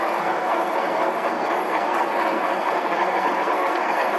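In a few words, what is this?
model train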